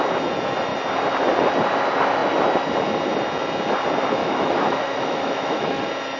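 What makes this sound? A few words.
RC plane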